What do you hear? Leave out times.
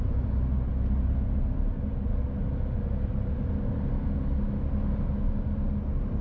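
A 2018 Mercedes Actros truck's diesel engine running at road speed under a steady low rumble of road noise, its engine drone wavering slightly in pitch.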